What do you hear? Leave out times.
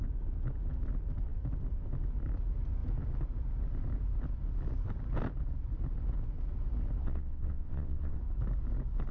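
Car driving along a narrow, winding road, heard from inside the cabin: a steady low rumble of road and engine noise with wind buffeting the microphone.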